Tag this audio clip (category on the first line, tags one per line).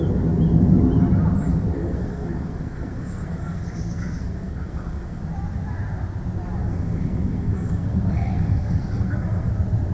Soundscapes > Nature
soundscape
raspberry-pi
weather-data
Dendrophone
artistic-intervention
data-to-sound
natural-soundscape
field-recording
modified-soundscape
phenological-recording
nature
alice-holt-forest
sound-installation